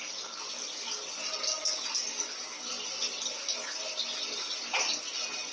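Electrolux Turbo Economia 15 kg top-loading washing machine in its spin cycle, with a steady rush of water being flung out of the spinning basket and drained. A single sharp knock comes about five seconds in.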